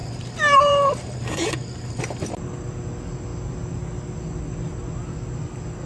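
A stray cat meows once, about half a second in: a short call that rises and then falls in pitch.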